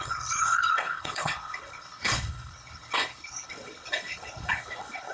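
Cicadas droning steadily in chorus, with a few sharp knocks, the two loudest near the middle.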